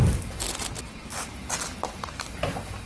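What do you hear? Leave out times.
Metallic clicks, knocks and rattles from a metal garage door being worked by hand.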